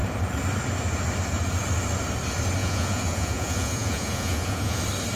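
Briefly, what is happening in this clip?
Intermodal freight train of pocket wagons carrying lorry trailers rolling past, a steady rumble of wheels on rail.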